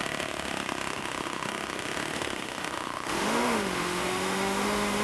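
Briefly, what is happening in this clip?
A YS F-120 four-stroke glow model-aircraft engine swinging a 15x8 propeller on a test stand.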